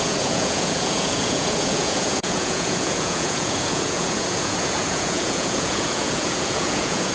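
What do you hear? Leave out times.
Steady rush of running stream water.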